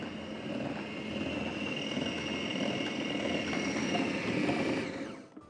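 Electric food processor running steadily with a whining motor, then switched off about five seconds in, its pitch falling as it winds down.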